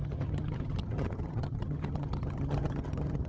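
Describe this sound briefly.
Wind rushing over the microphone of a motorcycle riding at cruising speed, with the bike's engine and road noise under it. The noise is loud and steady.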